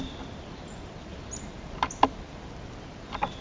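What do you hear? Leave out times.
Small songbirds calling with scattered, high, thin chirps.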